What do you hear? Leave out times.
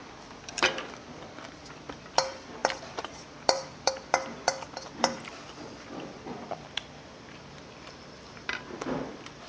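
Tableware clinking: a spoon and chopsticks knocking against bowls and plates.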